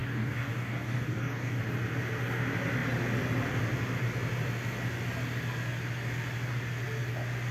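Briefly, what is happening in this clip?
Corded electric dog clippers running steadily, a constant low hum with a buzz, as they are worked through a chow chow's thick coat.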